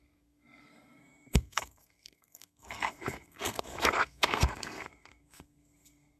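Handling noise from a phone being moved by hand: a sharp click about one and a half seconds in, then a couple of seconds of scraping and rubbing with a knock near the end of it.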